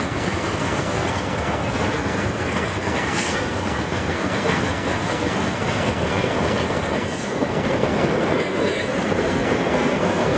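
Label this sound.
freight train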